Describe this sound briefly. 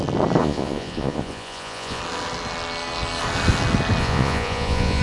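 Engine and propeller of a radio-controlled T-28 Trojan model warbird droning in flight overhead.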